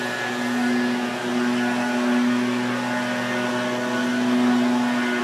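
Outdoor tornado warning siren sounding a steady tone during a test, its loudness swelling and fading every couple of seconds.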